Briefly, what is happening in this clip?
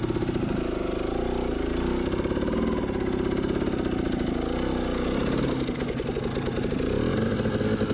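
Dirt bike engine running at low speed while the bike picks its way up a rocky, rutted gully, with the throttle rising and falling again and again.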